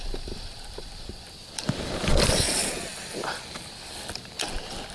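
Handling of a baitcasting rod and reel in a kayak: a sharp click a little under two seconds in, a louder swish of a cast just after it, and another sharp click of the reel near the end.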